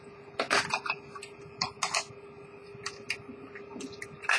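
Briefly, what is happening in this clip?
Irregular sharp clicks and light knocks of handling at a watchmaker's bench.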